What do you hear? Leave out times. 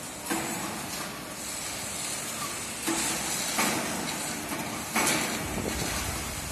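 Heavy factory machinery running with a continuous rumble, broken by several sudden clanks at irregular intervals.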